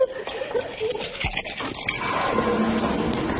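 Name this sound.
breathing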